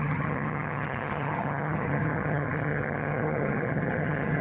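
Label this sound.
road noise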